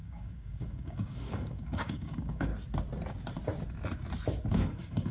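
Hands working a shifter boot and plastic console bezel into place: soft rustling of the boot and small plastic clicks and scrapes, with one sharp click near the end.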